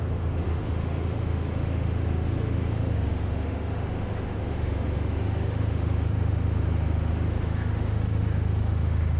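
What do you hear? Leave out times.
Congested city street traffic.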